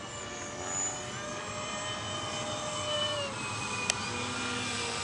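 Twin E-flite 70 mm electric ducted fans of a radio-controlled Su-34 jet whining steadily in flight, the pitch dipping slightly about three and a half seconds in. A single sharp click comes about four seconds in.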